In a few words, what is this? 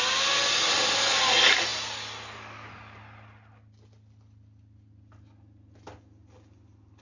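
chainsaw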